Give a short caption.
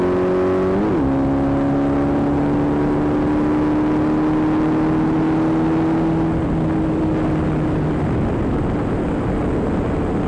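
Formula Vee's air-cooled Volkswagen flat-four engine heard onboard at racing speed.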